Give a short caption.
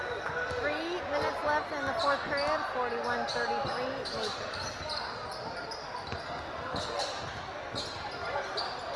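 Basketball being dribbled on a hardwood gym court, echoing in a large hall, with indistinct voices of players and spectators.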